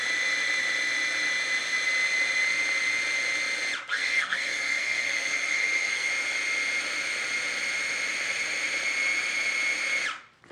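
Electric mini chopper running steadily with a high motor whine as it blends butter and raspberry jam. A little over three and a half seconds in, the motor drops out briefly and spins back up, then it stops near the end.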